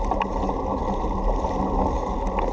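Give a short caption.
Bicycle rolling over a sidewalk, heard through a camera mounted on the bike: a steady rumble of the ride with frequent small clicks and knocks from bumps and rattling parts.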